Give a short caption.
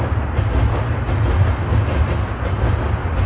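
Double-stack intermodal well cars rolling past: a steady low rumble of steel wheels on rail.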